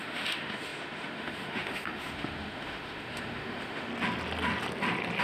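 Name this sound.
simmering food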